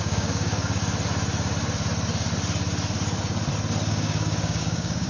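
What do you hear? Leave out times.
Small gasoline engine of a homemade bandsaw mill running steadily at an even speed.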